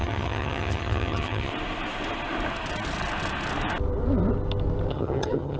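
Steady road and wind noise inside a vehicle driving on a highway. About two thirds of the way through it cuts to a quieter car cabin with a low engine hum and a wavering pitched tone that slides down and back up.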